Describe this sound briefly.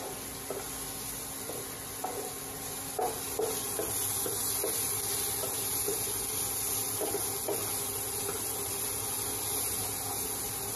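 Chopped vegetables sizzling in a nonstick frying pan while a wooden spatula stirs them, scraping and knocking against the pan.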